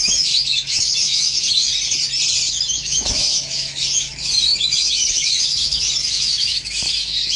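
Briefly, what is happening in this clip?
Caged lovebirds chattering and squawking, a dense, unbroken high-pitched din of many birds at once.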